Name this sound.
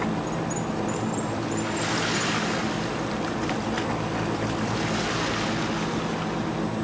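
hum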